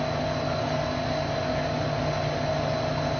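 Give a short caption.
Steady machine noise: an even hiss with a constant low hum and a thin high whine, from a running fan or similar motor-driven appliance.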